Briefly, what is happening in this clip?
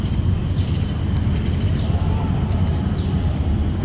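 Outdoor ambience: a steady low rumble under a steady high whine.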